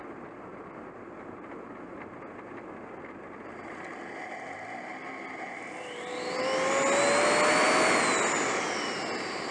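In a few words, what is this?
turbocharged engine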